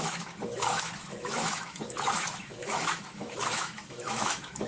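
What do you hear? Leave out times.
Consul CWL16 top-load washing machine agitating.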